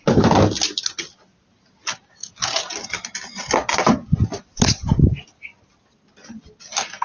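Irregular knocks, thumps and rustling in a few short bursts, the loudest about half a second and four and a half seconds in.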